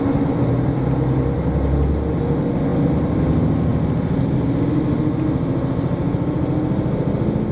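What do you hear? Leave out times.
Diesel railcar's engine running under power as the local train pulls away from a station, heard from inside the passenger cabin: a steady drone whose pitch shifts as it picks up speed.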